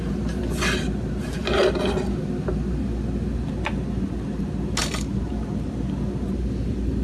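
A few short scrapes and rustles as chopped onion is scraped and scattered onto a pizza, over a steady low hum.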